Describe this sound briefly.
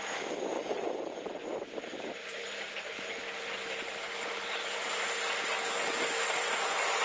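Caterpillar crawler bulldozer working: its diesel engine runs under load and the steel tracks clatter as the blade pushes soil to cut a V-ditch.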